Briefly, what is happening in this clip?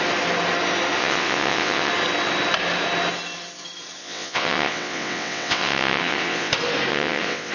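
A 3-ton hydraulic closed-die forging hammer striking a red-hot billet to forge a flange yoke.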